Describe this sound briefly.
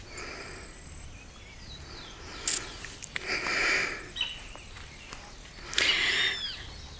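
A bird of prey, taken for an eagle, calling: short, arching screams repeated several times.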